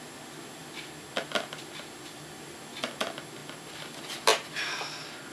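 Plastic toy telephone being handled: a handful of sharp clicks and knocks as the handset is lifted and worked, the loudest about four and a half seconds in, followed by a brief hiss. The toy's speaker stays silent: no connection.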